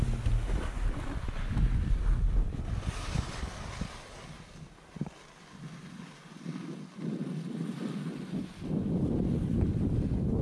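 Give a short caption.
Wind buffeting the camera microphone in a heavy low rumble while skiing downhill, with the hiss of skis sliding over snow.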